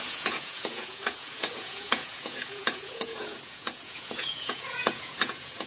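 Chopped red onion and garlic sizzling as they sauté in a wok, with a metal spatula stirring and scraping against the pan in sharp clicks about twice a second. The stirring stops near the end while the sizzle goes on.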